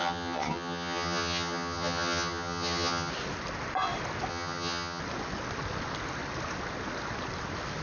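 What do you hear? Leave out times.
A few sharp clicks over a quiet background.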